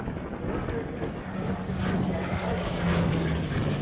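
Hawker Hurricane Mk.I's Rolls-Royce Merlin V12 engine and propeller in a low flypast. The engine note is steady, then drops in pitch near the end as the fighter goes by.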